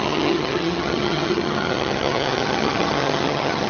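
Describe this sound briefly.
Tobu Tojo Line electric train running loudly past the platform.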